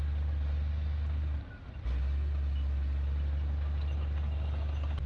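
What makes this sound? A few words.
diesel engine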